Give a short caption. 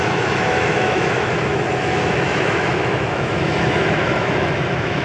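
Airliner engines running at high power as the aircraft moves on the runway.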